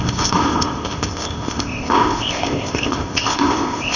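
Tennis rally on a hard court: three sharp pops of racket strings striking the ball, about a second and a half apart, the loudest from the near player's shots, with lighter clicks of ball bounces and footsteps on the court between them.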